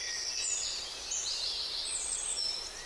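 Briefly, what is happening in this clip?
Birdsong ambience: many small birds chirping and trilling over a steady outdoor hiss.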